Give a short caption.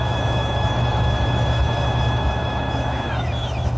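Explore Scientific iEXOS-100 PMC-8 belt-driven equatorial mount slewing: a faint, steady motor whine made of several high tones.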